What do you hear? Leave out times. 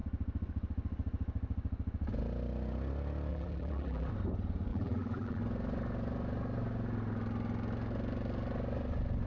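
ATV engine running while the quad is ridden, its note rising and dropping as the speed changes.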